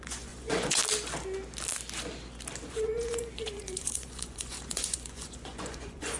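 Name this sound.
slime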